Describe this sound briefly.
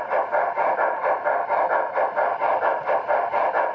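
O-gauge model steam locomotive's onboard sound system chuffing in a fast, even rhythm that slows and dies away as the train comes to a stop.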